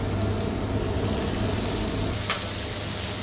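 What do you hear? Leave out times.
Food sizzling on a teppanyaki flat-top iron griddle.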